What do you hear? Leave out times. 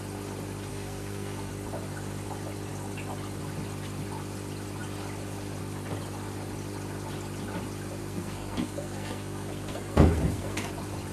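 Reef aquarium's water pumps humming steadily under a faint wash of moving, trickling water.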